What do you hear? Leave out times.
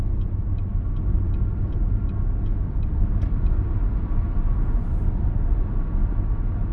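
Cadillac XT5 at highway speed: steady low tyre and road rumble with engine noise.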